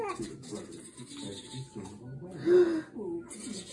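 A baby's short, high vocal calls, rising and falling. The loudest comes a little before three seconds in.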